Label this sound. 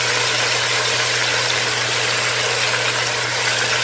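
frying meat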